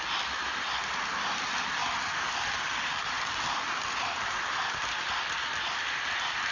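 Model train running along three-rail track, heard from on board: a steady mechanical whir and rattle with faint scattered clicks.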